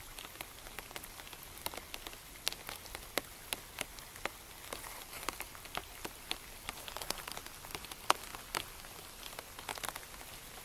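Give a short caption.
Rain falling: a faint, steady hiss with individual raindrops ticking sharply at irregular intervals.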